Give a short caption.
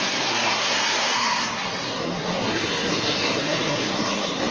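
Several Trabant race cars' two-stroke engines revving hard together, their pitches rising and falling as the cars accelerate through the dirt-track corners, over a steady haze of noise.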